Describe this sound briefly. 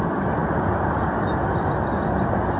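Outdoor ambience: a steady low background hiss, with faint scattered bird chirps.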